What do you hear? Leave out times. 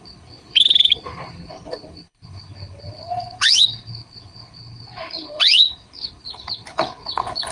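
Female canary calling.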